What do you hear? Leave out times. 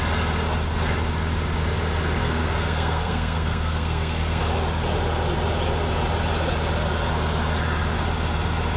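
Piper PA-28 Archer's four-cylinder Lycoming engine and propeller droning steadily in flight, heard inside the cabin as a constant low hum with wind and airframe noise.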